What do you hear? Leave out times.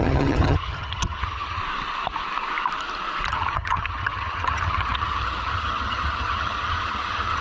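Mountain bike rolling fast down a loose gravel track, heard from an action camera on the rider: wind buffeting the microphone and tyres crunching over stones.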